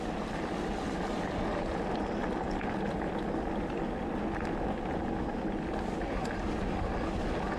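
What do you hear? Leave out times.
Electric mountain bike riding along a dirt and gravel track: steady tyre rolling noise mixed with wind rushing over the GoPro's microphone, and scattered small clicks.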